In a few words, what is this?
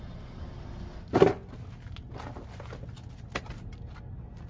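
power drill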